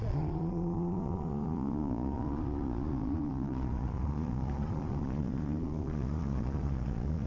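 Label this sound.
motorcycle engine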